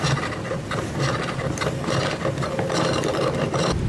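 Plastic Play-Doh candy-maker playset being twisted by hand, its plastic parts grinding and clicking in a run of uneven rasping strokes as the Play-Doh is pressed down to form candy balls.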